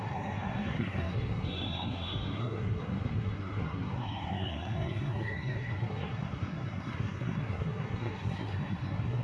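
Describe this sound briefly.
An emergency-vehicle siren wailing.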